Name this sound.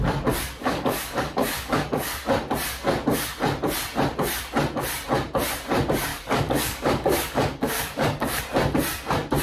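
foot pump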